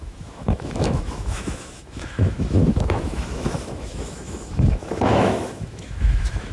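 Bare feet, knees and bodies thumping and scuffing on a dojo mat during an aikido throw, with several short thuds and the loudest, longer thud about five and a half seconds in as the thrown partner rolls onto the mat.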